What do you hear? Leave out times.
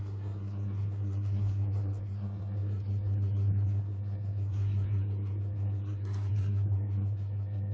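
Dough kneading machine running.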